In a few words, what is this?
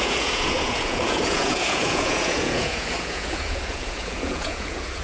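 ocean waves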